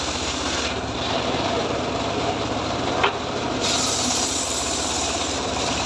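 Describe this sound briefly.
Homemade engine-driven saw bench ripping teak planks: a steady engine hum under the rasp of the blade in the wood.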